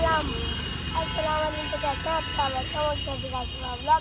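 City road traffic rumbling steadily, with a steady high-pitched tone held throughout and people's voices over it.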